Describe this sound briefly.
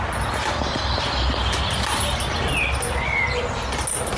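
Kittens clambering over a person's clothes, their claws making many small scattered ticks and scratches.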